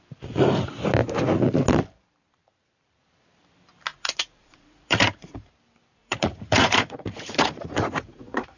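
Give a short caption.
A phone being handled right against its microphone.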